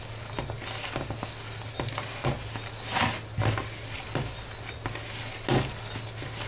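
Hand mixing mashed potato with bread crumbs and spices in a plastic bowl: scattered light knocks and soft scrapes, the loudest knock about five and a half seconds in, over a faint steady hum.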